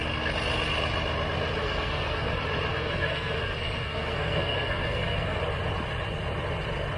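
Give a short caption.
Kenworth W900 semi truck's diesel engine running steadily, a low even engine sound.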